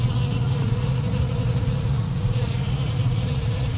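Honeybees buzzing in flight around the hive entrance, a steady, unbroken low hum.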